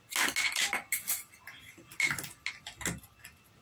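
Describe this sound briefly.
Scattered, irregularly spaced clicks and knocks of bottles and containers being handled and set down, about a dozen over the stretch.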